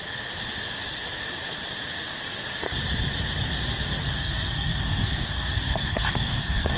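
Insects chirring steadily in a continuous high buzz at several pitches. About two and a half seconds in, a low rumble joins, with a few short faint clicks near the end.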